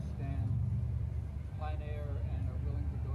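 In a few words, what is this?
speech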